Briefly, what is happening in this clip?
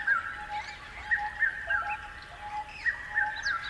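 Birds calling.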